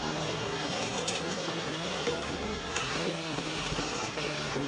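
Ford Escort RS2000 Mk2 rally car's four-cylinder engine running hard, heard from inside the cabin, with a steady engine note that drops a little about three seconds in as the car slows for a turn. Light clicks and rattles sound over the road and tyre noise.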